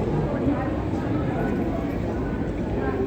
Soundscapes > Indoors
Walla people Dutch intern shopping mall Hoog Catharijne 2026-01 HZA
iPhone 6 stereo recording of walla of Dutch crowd in a large shopping mall (Hoog Catharijne) in Utrecht, the Netherlands.
Dutch, talking, crowd, shop, people, ambience, walla, chatter, voices